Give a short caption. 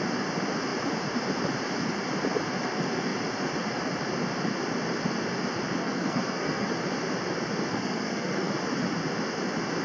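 Swollen river water pouring over a weir: a steady, even rush of churning water, the river in spate after heavy rain.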